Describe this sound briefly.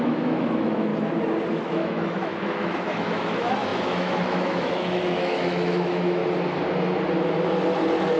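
Track-day car engines running steadily nearby: a loud, even engine note that holds a nearly constant pitch, drifting only slightly.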